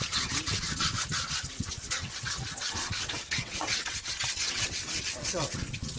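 A knife sawing and scraping through a manta ray's gill tissue and cartilage by hand, a rapid run of short, rough scraping strokes.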